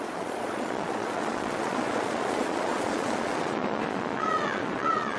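Steady rush of a salmon stream, with a bird calling twice, two short calls near the end.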